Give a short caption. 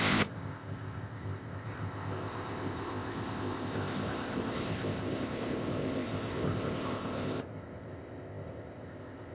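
Aircraft engines running on a flight line, in a series of shots that cut abruptly from one to the next.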